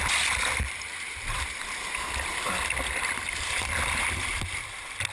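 Whitewater rapids rushing and splashing against the bow of an inflatable kayak, heard from a camera at water level with low buffeting on the microphone. A louder wash of water over the camera comes in the first second, then the rushing goes on steadily.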